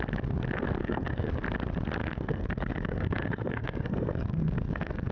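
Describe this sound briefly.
Mountain bike riding fast down a forest dirt trail: tyre rumble and wind rushing over the bike-mounted microphone make a steady noise.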